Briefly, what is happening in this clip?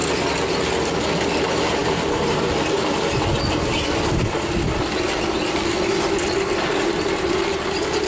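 Scratch-built RC bulldozer running on a concrete floor.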